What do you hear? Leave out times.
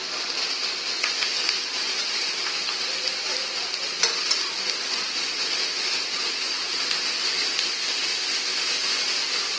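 Onions and capsicum sizzling in hot oil in a steel wok while a steel ladle stirs them, with a few sharp knocks of the ladle against the pan.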